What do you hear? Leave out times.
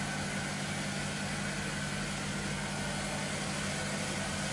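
Handheld hair dryer running steadily on its fan motor, a constant blowing hum, while being worked through long hair.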